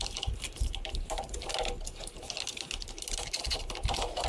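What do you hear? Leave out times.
Dense run of small clicks and taps from hard plastic parts of a Honda Motocompacto's headlight housing being handled and pressed into place.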